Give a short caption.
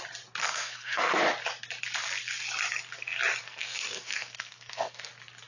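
Plastic wrapper of a Bowman baseball card value pack crinkling and tearing as it is cut open with scissors and unwrapped.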